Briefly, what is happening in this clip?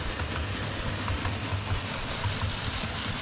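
Model railway steam locomotive and its train of vans running along the track: a steady rumble of wheels on rail.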